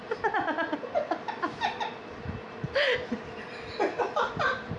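A man and a baby laughing together in short, repeated high-pitched bursts, with a breathy laugh about three seconds in.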